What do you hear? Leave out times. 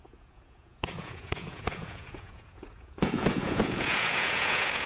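30-shot consumer fireworks cake firing.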